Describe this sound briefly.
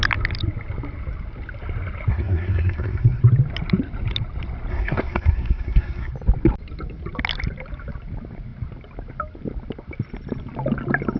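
Seawater sloshing and gurgling around a GoPro held below the surface beside a kayak, muffled by the waterproof housing, with a low rumble. It is broken by a few loud splashes.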